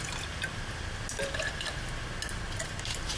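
Distilled water poured from a glass beaker into a plastic graduated cylinder: a faint, steady trickle with a few small ticks.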